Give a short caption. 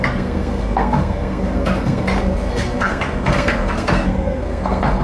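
General indoor school atmosphere: irregular short knocks, clatter and door-like bumps over a steady background hum.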